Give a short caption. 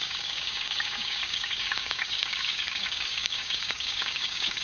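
Hot oil sizzling and crackling in a large metal wok as lemongrass and fish pieces fry, stirred with a wooden spatula.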